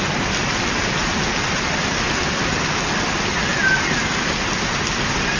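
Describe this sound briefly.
Heavy rain falling on a wet street, a steady hiss of rain and splashing.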